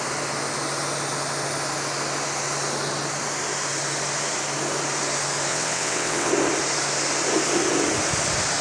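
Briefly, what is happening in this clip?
Pressure washer jet rinsing a citrus pre-wash off a car's door panel: a steady hiss of spraying water over a low hum. It starts and cuts off suddenly as the trigger is pulled and released.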